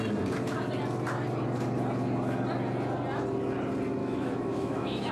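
A live band playing loud in a small club: sustained low notes, with one note gliding down just after the start and a wavering high line near the end.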